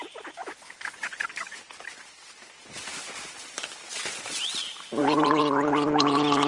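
A man gargling a mouthful of water with his head tipped back: one loud, steady gurgling tone of about two seconds that starts past the middle and cuts off sharply.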